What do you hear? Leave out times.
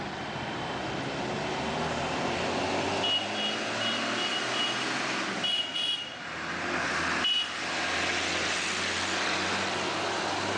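Road traffic on a busy town street: a steady mix of engines and passing vehicles.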